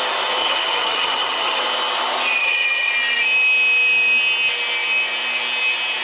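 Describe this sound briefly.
Table-mounted router running with a steady high whine while its bit cuts a slot in 3/4-inch plywood. Rough cutting noise comes and goes as the board is fed.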